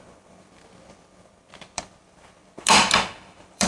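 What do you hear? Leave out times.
Wera Joker combination ratchet spanner's fine-toothed ratchet clicking as it is swung back and forth on a nut. A few single clicks come first.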